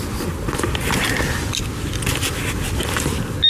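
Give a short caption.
Wood-chip playground mulch rustling and crunching as it is scraped aside by hand and a digging tool, with scattered sharp clicks.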